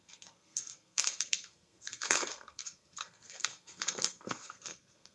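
Mylar foil tobacco pouch crinkling and rustling in a string of irregular crackles as it is handled and pulled open by hand.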